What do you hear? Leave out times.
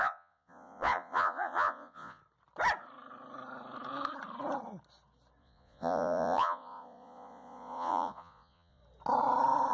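Small black-and-tan dog growling in rough, wavering runs while gnawing ice in a plastic dish, with many sharp clicks of teeth on ice and plastic.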